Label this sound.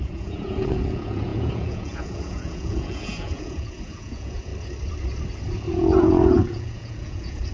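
lion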